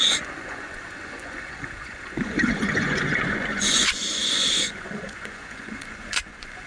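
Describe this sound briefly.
Scuba regulator breathing underwater.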